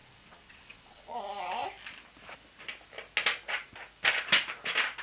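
A baby gives a short wavering vocal squeal, then, about two and a half seconds in, starts clapping her hands: a quick run of sharp claps, several a second.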